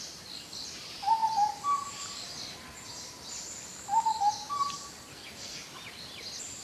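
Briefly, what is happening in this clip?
Indian scimitar babbler calling.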